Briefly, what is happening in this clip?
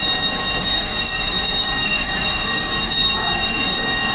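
Council chamber division bells ringing without a break, the signal calling councillors to take their places for a recorded vote.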